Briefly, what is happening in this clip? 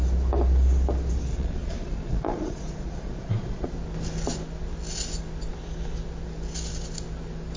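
Hand carving tools cutting jelutong wood: scattered crisp snicks and scrapes of a knife blade paring small chips.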